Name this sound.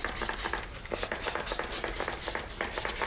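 clicks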